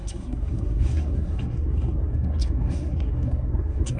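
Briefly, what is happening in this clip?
A person chewing a fried cheese curd dipped in sauce, with scattered small clicks of biting and mouth sounds, over a steady low rumble.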